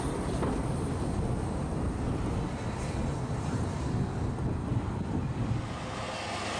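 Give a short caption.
Rebuilt Bulleid Battle of Britain Pacific No. 34053 'Sir Keith Park' and its train passing close by. The wheels squeal high and clatter over the rail joints as the carriages roll past.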